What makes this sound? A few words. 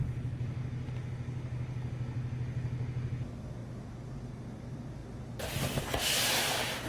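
cardboard box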